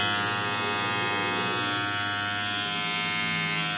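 WMARK NG-108 cordless hair clipper switched on and running, a steady motor buzz.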